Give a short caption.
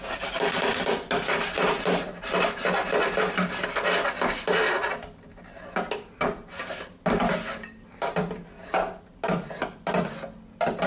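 Scraping and scrubbing on the metal cooking surface of a Vevor 22-inch cast iron flat top griddle during cleaning.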